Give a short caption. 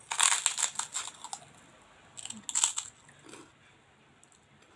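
Biting into and chewing a large crisp kerupuk cracker.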